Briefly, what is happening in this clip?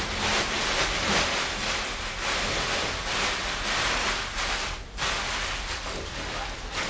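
Thin plastic shoe covers crinkling and rustling as they are pulled off the feet and rolled up.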